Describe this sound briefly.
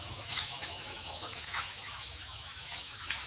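Steady high-pitched insect drone.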